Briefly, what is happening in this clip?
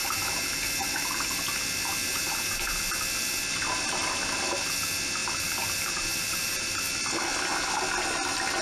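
Water running from a plastic tube into a small glass tank and churning around a submerged ultrasonic probe.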